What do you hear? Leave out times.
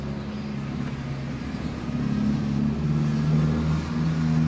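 Bumblebee buzzing as it forages in a poppy flower.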